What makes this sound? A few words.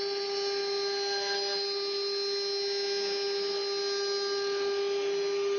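CNC router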